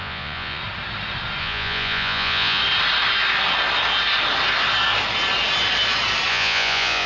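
Jet engines of a four-engine Boeing C-135-family jet on take-off and flyover. The roar swells about one and a half seconds in, and a high engine whine falls in pitch as the aircraft passes.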